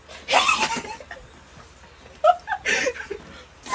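A young woman laughing and squealing while being tickled, in short loud outbursts with pauses between them.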